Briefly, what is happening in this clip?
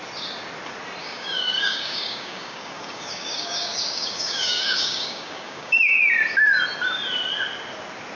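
Several wild birds calling.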